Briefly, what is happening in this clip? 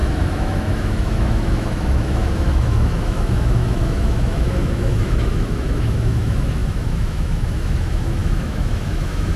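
Steady low rumble of outdoor city ambience.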